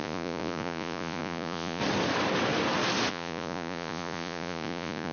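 Steady, loud rushing hiss of a boiling hot-spring pool and its steam.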